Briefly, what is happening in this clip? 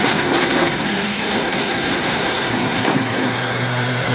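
Bissell Purple Helix upright vacuum running.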